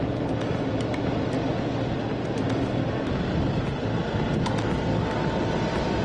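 Motorcycle on the road: a steady rush of wind and engine noise.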